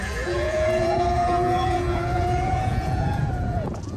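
Slinky Dog Dash roller coaster train launching, with a low rumble under a long drawn-out high sound that rises quickly, holds for about three seconds and falls away near the end.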